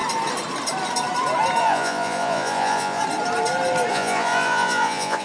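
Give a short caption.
Roadside spectators cheering and calling out over and over to passing marathon runners, several voices overlapping, over the patter of many runners' footsteps on the pavement.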